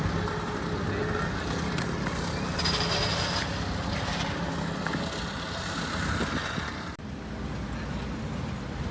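Engines of road-paving machinery running steadily, with a brief scraping rasp about three seconds in. The sound changes abruptly near the end to a different steady engine hum.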